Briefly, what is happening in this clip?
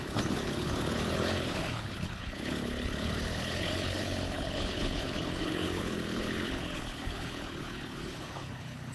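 Small ATV quad bike engine running as it is ridden along a dirt trail, its pitch rising and falling with the throttle.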